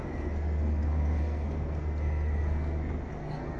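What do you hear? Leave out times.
Passenger coaches of a train rolling past at a platform: a loud, steady low rumble that swells and dips.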